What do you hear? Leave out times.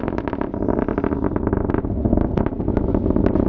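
Falcon 9 rocket's nine Merlin 1D engines heard in flight from several miles away: a loud, continuous rumble shot through with sharp crackles.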